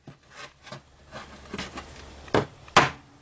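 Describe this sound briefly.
Plastic-faced mallet striking the handle of a flat blade wedged against an ignition module's aluminum heat sink.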